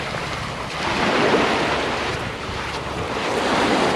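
Small waves washing up a sandy beach, the wash swelling and ebbing a few times, mixed with wind on the microphone.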